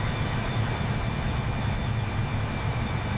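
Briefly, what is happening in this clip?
Jet airliner's engines running at high power on the takeoff roll: a loud, steady rumble with a rushing hiss.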